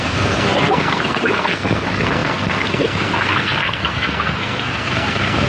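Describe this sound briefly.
A motor vehicle's engine running under a steady rushing noise of river water, with a few sharp splashes or knocks.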